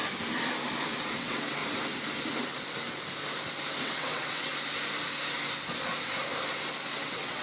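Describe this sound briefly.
High-pressure car-wash lance spraying hot water onto a car body: a steady loud hiss with a low hum running under it.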